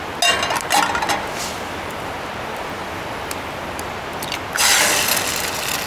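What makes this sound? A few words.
clinking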